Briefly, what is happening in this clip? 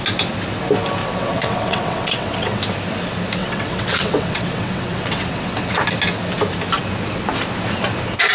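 Scattered metal clinks, taps and knocks from hands and tools handling the cast-iron parts of a 1927 South Bend lathe's horizontal drive assembly as it is taken apart.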